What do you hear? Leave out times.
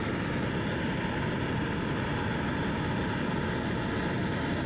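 Gas hand torch clamped in a vise, its flame hissing steadily as it is used to heat a steel leaf spring for hardening.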